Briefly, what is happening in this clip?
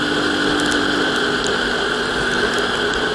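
Steady riding noise from a 110 cc scooter moving on a wet road: wind rush and engine and tyre noise run together, with scattered sharp ticks of raindrops hitting the camera.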